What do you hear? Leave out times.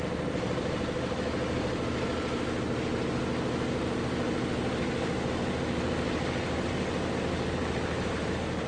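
1984 Peterbilt 362 cabover's diesel engine running steadily as the truck drives along, with an even, unbroken engine note.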